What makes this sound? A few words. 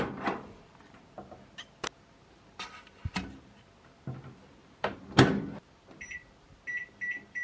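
microwave oven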